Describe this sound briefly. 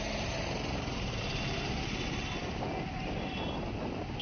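Steady street traffic noise.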